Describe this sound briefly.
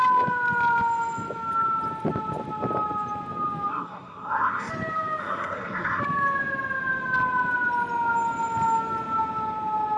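Mechanical siren wailing.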